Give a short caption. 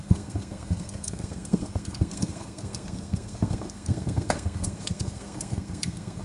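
Wood fire crackling quietly, with irregular small snaps and a few sharper pops.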